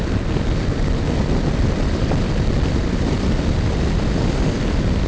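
Heavy wind rush on the microphone over the drone of a Yamaha NMAX 155 scooter's single-cylinder engine running near top speed, about 120 km/h. The rumble is loud and steady and covers the engine.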